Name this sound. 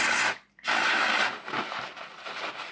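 aerosol spray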